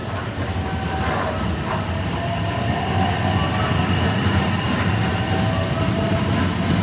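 Limited express electric train pulling slowly into a station to stop, its wheels and running gear rumbling. The rumble grows slowly louder as it nears, with faint steady whining tones above it.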